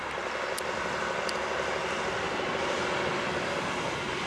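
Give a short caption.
John Deere tractor's diesel engine running steadily under load while pulling a plough through the soil, a continuous dense rumble.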